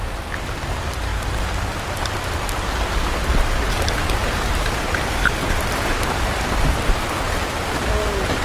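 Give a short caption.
Rain falling in a steady, even hiss that grows slowly louder.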